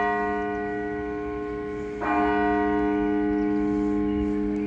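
A large tower bell tolling. A second stroke comes about two seconds in while the first is still ringing, and each stroke rings on with a long, slowly fading hum.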